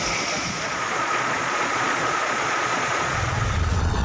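Heavy rain pouring onto a street, a dense steady hiss. About three seconds in it cuts to the low rumble of slow traffic: scooter, motorbike and car engines on a wet road.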